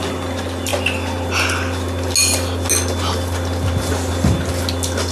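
Ceramic bowl clinking as food is mixed in it by hand: two sharp ringing clinks about two seconds in, half a second apart, among softer clicks and knocks.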